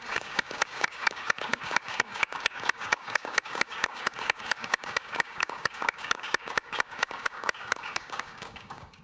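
Applause from a small audience. One person's claps, close to a microphone, stand out sharply at about five a second over the others, and the clapping dies away about nine seconds in.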